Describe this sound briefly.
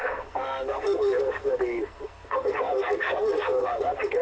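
A man talking continuously with brief pauses. The voice sounds thin and narrow, as over a phone-line connection.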